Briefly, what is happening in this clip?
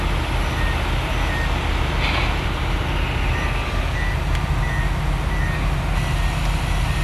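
Heavy construction machinery running with a steady low engine rumble.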